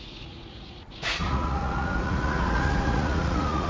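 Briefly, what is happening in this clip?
City street traffic noise.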